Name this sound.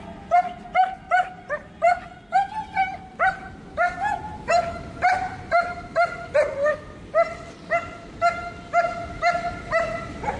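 dog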